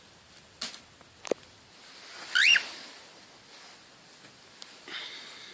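Cockatiel giving one short whistled call that rises in pitch in quick steps, about halfway through, after two sharp taps a second or so earlier.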